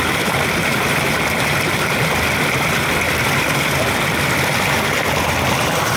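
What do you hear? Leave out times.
Water gushing steadily through a concrete inlet into a fermenter tank of liquid bio-fertilizer, churning and splashing as it fills the tank, with a steady low hum beneath.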